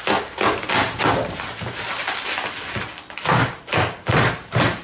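Box cutter slicing and ripping through plastic wrap on a plastic storage crate in short strokes: a quick run of four or five, a pause of about two seconds, then four more.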